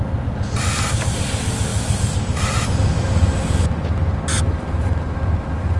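Compressed air hissing from an Amtrak passenger train's air brakes in three bursts: two of about a second and a half each, then a short one, over a low steady rumble.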